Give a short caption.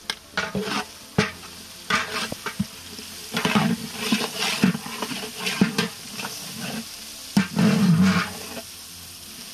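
Onions and crushed garlic sizzling in hot mustard oil while a spatula stirs the pan with repeated clicks and scrapes.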